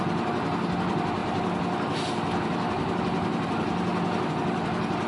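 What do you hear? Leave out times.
Diesel engine of a lift concrete mixer running steadily as the drum turns.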